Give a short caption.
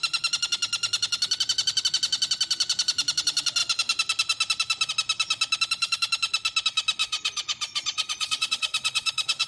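Oriental dollarbird (tengkek buto) giving its long, unbroken rapid chattering cackle.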